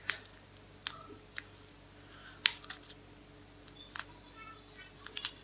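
Scattered small sharp clicks and crinkles of fingers and nails picking at a small foil packet, about eight separate ticks spread over several seconds, the sharpest near the start and about a third of the way in.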